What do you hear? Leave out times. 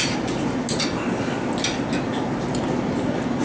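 Metal spoon clinking and tapping against a soup bowl now and then as soup is eaten, about a dozen sharp clicks at uneven intervals over a steady low hum.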